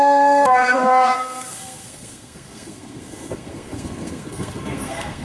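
Prayer leader's Arabic chant: a long held note that steps to a new pitch and ends about a second in. After it, a low, noisy murmur and rustle of the large congregation that slowly grows louder.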